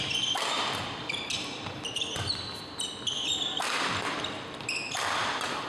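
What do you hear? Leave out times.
Badminton rally: sharp racket strikes on the shuttlecock at irregular intervals, with sneakers squeaking on the hardwood court, the hits echoing in the hall.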